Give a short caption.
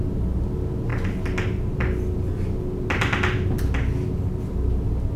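Chalk writing and drawing on a blackboard: short scratchy strokes and taps in clusters.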